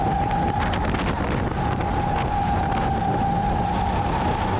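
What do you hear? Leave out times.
Onboard sound of a racing kart's engine running hard, its note falling and rising again several times as the kart slows and accelerates through the corners, over steady wind and road noise.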